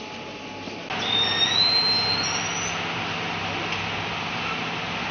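Steady vehicle running noise that jumps louder about a second in, with a few short, high squealing tones just after.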